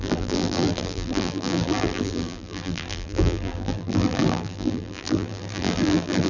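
A cardboard box being cut open with a small knife and handled: irregular scraping of the blade along the taped seam, rustling cardboard and short knocks, with one sharper knock about three and a half seconds in.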